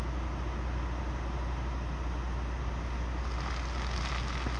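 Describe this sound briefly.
Steady low rumble of an idling vehicle engine.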